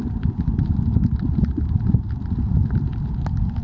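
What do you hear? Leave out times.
Muffled underwater rumble and water movement, heard through a submerged waterproof compact camera's sealed body, with scattered faint clicks.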